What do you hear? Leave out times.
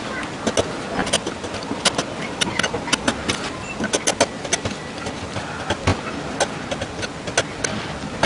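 Hand chisel paring wood: a run of short, crisp cuts, scrapes and clicks as chips are taken off a carved wooden relief.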